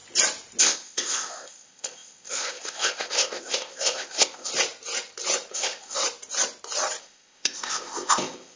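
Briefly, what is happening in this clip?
Metal spatula scraping and stirring thick banana halwa round a metal kadai, in runs of quick strokes broken by short pauses. The halwa is being kept stirred as it cooks, until it stops sticking and comes away from the pan.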